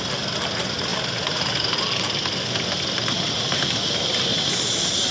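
Live-steam 16mm-scale model locomotive running along the track, its steam hissing steadily, with a few light clicks. The hiss grows louder near the end.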